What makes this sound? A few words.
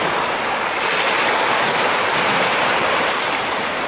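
ocean waves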